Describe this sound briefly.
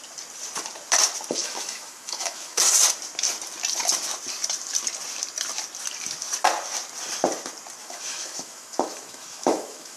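Rottweiler gnawing and tearing at a raw lamb shank: irregular wet chewing and crunching clicks.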